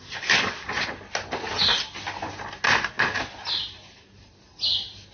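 Sheets of paper being handled and shifted on a desk, with rustles and a sharp knock about two and a half seconds in. A small bird gives three short high chirps in the background.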